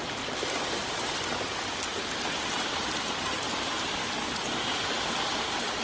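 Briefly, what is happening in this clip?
Heavy rain pouring steadily, an even hiss with many small drops ticking close by.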